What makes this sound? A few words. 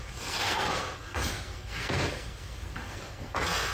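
footsteps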